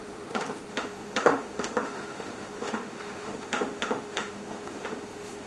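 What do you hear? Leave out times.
Wooden craft stick clicking and tapping against a plastic cup while it stirs and pushes string down into white paint.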